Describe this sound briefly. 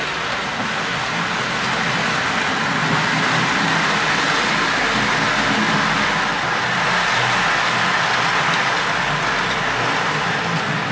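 HO-scale model train, a Jouef BB 36000 electric locomotive hauling a rake of Roco flat wagons, rolling past on the track.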